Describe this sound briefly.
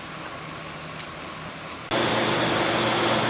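Electric floor fan running with a steady motor hum and rush of air.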